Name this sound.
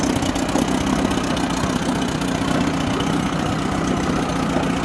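outboard motor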